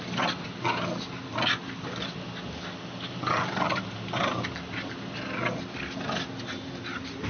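Pitbull puppy growling aggressively over a belt held out to it, with a few louder, sharper bursts.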